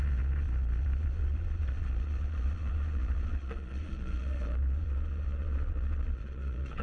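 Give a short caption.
Ride-along sound of a motor vehicle travelling at road speed: a loud, steady low rumble of wind on the microphone over engine and road noise.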